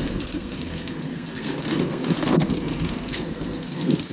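Fishing gear rattling and clicking as it is handled during a hookup, with one sharp knock about two and a half seconds in.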